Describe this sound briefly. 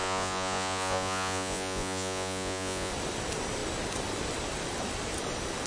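Tracked armoured fighting vehicle running, a steady noisy drone of engine and tracks with a faint higher whine that shifts several times.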